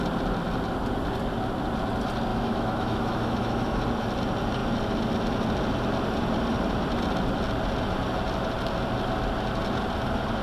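Steady in-cab road noise from a pickup truck towing a travel trailer at highway speed: tyre and engine drone with a low, even hum, no change throughout.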